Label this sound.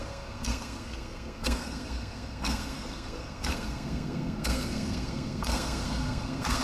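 clock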